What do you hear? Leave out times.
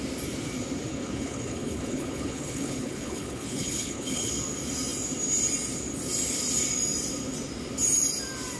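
Goods train wagons rolling past at steady speed: a continuous rumble of wheels on rail.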